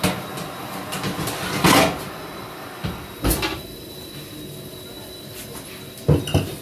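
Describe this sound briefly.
A series of knocks and thumps, about six in all.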